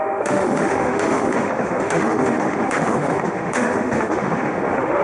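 FH70 155 mm towed howitzers firing blanks together with battlefield pyrotechnic charges: a sudden blast about half a second in, then a rapid string of sharp bangs and cracks over a continuous rumble.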